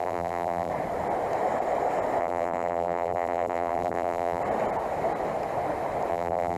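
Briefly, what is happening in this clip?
Sea water washing and gurgling around the concrete blocks at the foot of a breakwater.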